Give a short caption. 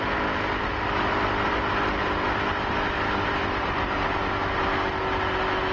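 Honda XR650R's single-cylinder four-stroke engine pulling the motorcycle up to highway speed.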